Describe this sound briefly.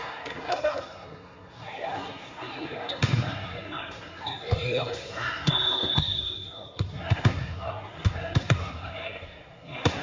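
Volleyball rally in a gym: repeated sharp hits of the ball being struck and hitting the hardwood floor, under continual shouting and chatter from players and spectators, echoing in a large hall.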